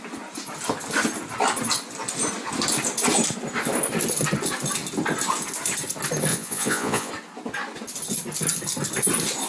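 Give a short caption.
Two dogs play-fighting and chasing each other over furniture: dog whines and play noises over irregular scrabbling and thumping of paws.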